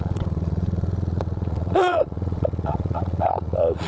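GY6 scooter's single-cylinder four-stroke engine running with a rapid, even pulse, heard from the rider's seat.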